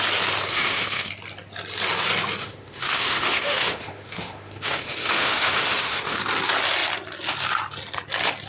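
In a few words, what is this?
plastic packaging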